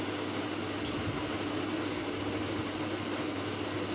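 Steady low background hum with an even hiss, unchanging throughout, with no distinct sound events.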